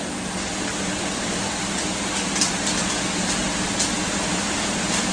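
Steady low mechanical hum, with a few faint light clicks over it.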